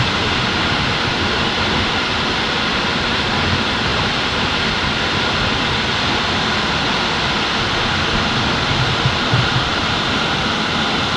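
Steady rushing of a waterfall, an even wall of water noise with no change in pitch. A few brief low bumps on the microphone come near the end.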